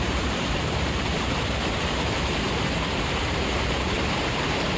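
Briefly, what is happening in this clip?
Steady rush of flowing creek water, with no distinct events.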